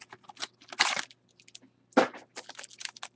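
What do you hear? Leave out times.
A baseball card pack being torn open and the cards slid out.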